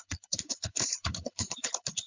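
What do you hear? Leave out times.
Computer keyboard being typed on: a quick, irregular run of key clicks.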